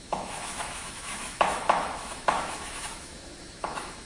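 Chalk writing on a blackboard: a handful of short, faint scratching strokes spread irregularly.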